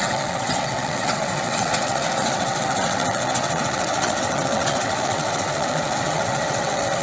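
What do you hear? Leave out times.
Meter-gauge diesel locomotive engine running as it shunts past, a steady engine note with a held tone.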